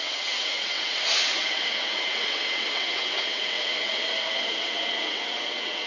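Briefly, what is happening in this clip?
Container wagons of a freight train clattering over rail joints. The rear helper locomotive, a JR Freight EF210-300 electric.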